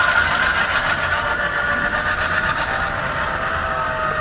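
Diesel locomotive engine sound from a Soundtraxx Tsunami sound decoder in an HO scale CF7 model, played through the model's small speaker as the locomotive runs along the track.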